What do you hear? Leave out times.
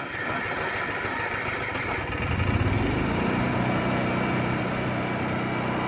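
Cummins Onan QG 4000 RV generator's single-cylinder gasoline engine being started: a few short stop-start bursts.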